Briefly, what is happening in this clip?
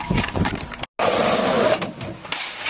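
Skateboard wheels rolling over concrete with a rushing rumble, and a few clacks of the board in between.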